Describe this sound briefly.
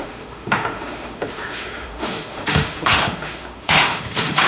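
An alligator held on a catch pole, thrashing and being dragged across a concrete floor.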